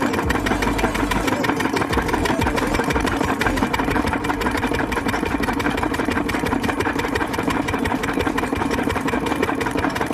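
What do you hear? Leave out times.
Single-cylinder stationary diesel engine with twin flywheels running steadily with a rapid, even knocking beat, its exhaust piped into a balloon that it is inflating.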